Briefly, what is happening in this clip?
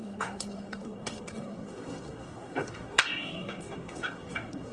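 A spatula folding and scraping thick chocolate spread with cookie crumbs in a stainless steel bowl, giving scattered clicks and squelches.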